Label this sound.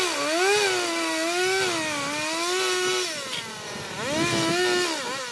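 chainsaw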